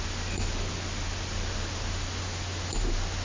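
Computer mouse button clicking: one click a little under half a second in, then three quick clicks near the end, over a low steady hum.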